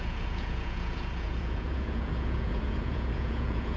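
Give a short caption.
Crane truck's diesel engine running steadily, a deep drone.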